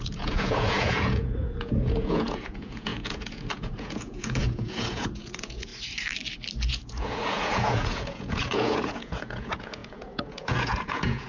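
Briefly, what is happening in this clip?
Cardboard box and plastic blister packaging handled and pulled open by hand: repeated rustling and scraping of card and plastic, with sharp clicks and snaps.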